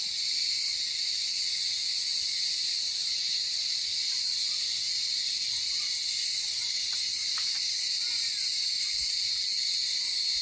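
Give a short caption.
Chorus of cicadas singing: a dense, steady, high-pitched buzz.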